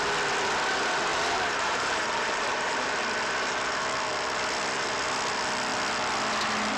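Goped GSR25 scooter's small two-stroke engine with a new exhaust pipe, running steadily under way, loud and close to a camera mounted on the scooter.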